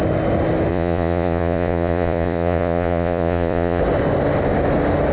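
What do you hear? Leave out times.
Yamaha RX135 two-stroke single-cylinder motorcycle running steadily at high road speed, its engine note holding a constant pitch under heavy wind noise.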